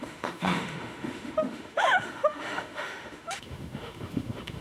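Horse's hooves thudding on soft arena footing as it bucks and canters, with a brief high, wavering cry about two seconds in.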